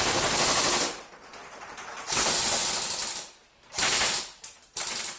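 Colt M4 airsoft rifle firing on full auto: three bursts of about a second, a second and half a second, then a run of quick short bursts near the end.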